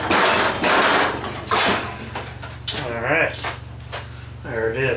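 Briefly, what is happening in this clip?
Husky adjustable work table with a steel frame and butcher-block top being wheeled on its casters across the floor and manoeuvred into place, with repeated knocks, rattles and scraping, busiest about half-way through. A steady low hum runs underneath.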